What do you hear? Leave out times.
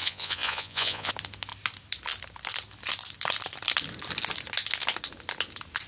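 Clear plastic wrapper on a bar of soap crinkled and rubbed between the fingers close to the microphone.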